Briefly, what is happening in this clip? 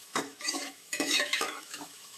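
Sliced onions frying and sizzling in mustard oil in an aluminium pressure cooker while a steel ladle stirs them, scraping and knocking against the pot in irregular strokes, as the onions are browned.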